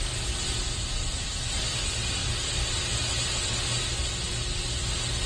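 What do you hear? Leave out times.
Aerosol spray can hissing in one continuous, even stream, with a steady low rumble underneath.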